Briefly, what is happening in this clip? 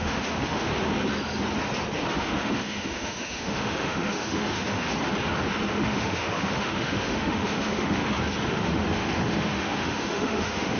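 Coal cars of a freight train rolling past close by: a steady, loud rumble and clatter of steel wheels on the rails. A few brief high wheel squeals come through now and then.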